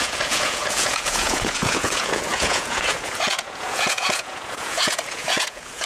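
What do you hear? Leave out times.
Rustling footsteps through dry pine needles and brush.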